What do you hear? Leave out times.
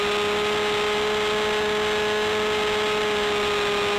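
RC P-51 Mustang model's motor and propeller heard up close from a camera mounted on the plane, a loud steady whine.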